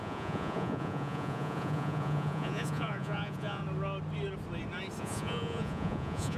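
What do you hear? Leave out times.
1966 Corvette L79's 327 cubic-inch, 350 hp V8 running through side exhaust pipes while the car is driven, heard from inside the car.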